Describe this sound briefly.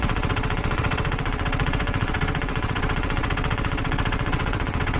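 A vehicle engine running steadily with a fast, even pulsing beat as it pulls the vehicle up a dirt road.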